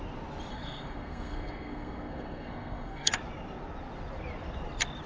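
Steady low rumble of outdoor background noise, with a faint even hum in the first half and two short sharp clicks in the second half.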